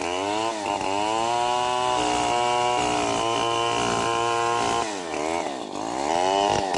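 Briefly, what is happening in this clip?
Stihl MS 070 chainsaw, a big single-cylinder two-stroke, ripping lengthwise through a large albizia log.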